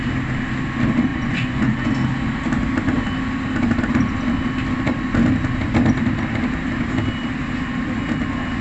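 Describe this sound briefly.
Electric train running along the track, heard from inside the front car.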